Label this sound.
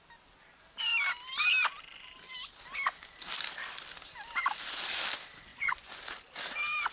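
chicken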